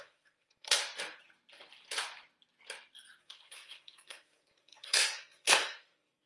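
Sharp plastic clacks of toy Nerf blasters being primed and fired with no darts loaded: several short snaps at uneven intervals, with the loudest two near the end.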